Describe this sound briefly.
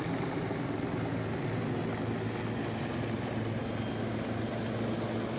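Rescue helicopter hovering close overhead.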